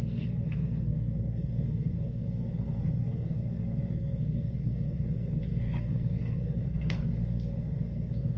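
Steady low hum of room tone, with a few faint light clicks of a metal fork against a plastic microwave-meal tray, most of them in the second half.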